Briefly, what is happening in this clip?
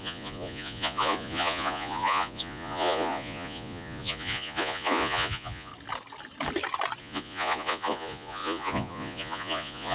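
Hands kneading and squeezing thick wet grey mud in a plastic tub: irregular wet squelches, sloshes and splashes.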